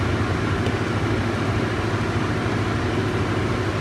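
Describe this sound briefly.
Steady low hum and rushing noise.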